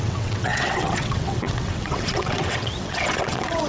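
Small water splashes and drips from hands paddling a foam float through calm lake water, in scattered soft ticks and sloshes.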